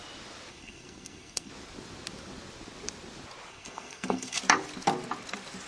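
Wood fire crackling in a steel mangal grill: a steady hiss with scattered sharp pops. From about four seconds in come louder knocks and clatter as the burning wood and coals are poked with a stick.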